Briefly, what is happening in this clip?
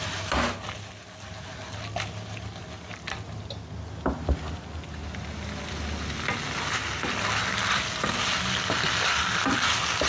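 Boiled garganelli pasta sizzling in a hot non-stick frying pan of meat sauce as it is stirred and tossed.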